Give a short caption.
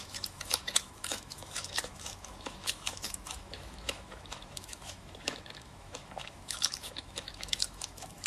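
Biting and chewing a hard-frozen ice cream bar close to the microphone: a long, irregular run of sharp crunches and crackles with chewing in between.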